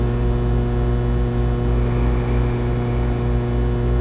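Steady electrical mains hum with a stack of even overtones, unchanging throughout.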